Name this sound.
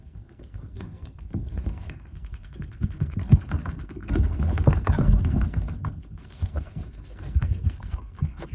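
guinea pig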